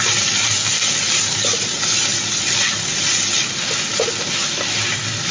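Crumbled cauliflower with onion sizzling in oil in a nonstick pan while a wooden spatula stirs and scrapes through it: a steady sizzling hiss with soft, irregular scrapes.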